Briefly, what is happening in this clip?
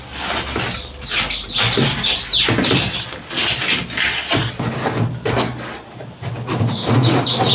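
Soapy sponge scrubbing and rubbing on the plastic tub and lids of a twin-tub washing machine, with scattered brief knocks.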